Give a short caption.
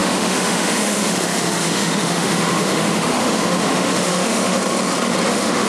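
Several quarter midget race cars' small single-cylinder engines buzzing steadily as the cars lap the track together.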